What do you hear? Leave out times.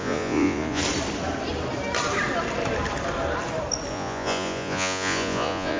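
Indistinct voices talking in a large sports hall.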